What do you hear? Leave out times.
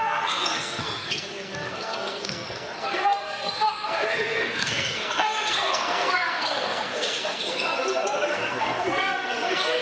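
Voices of the crowd and players echoing in a high school gym during live basketball play, with the ball being dribbled on the hardwood floor.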